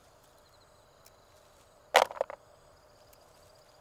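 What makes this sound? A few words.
knock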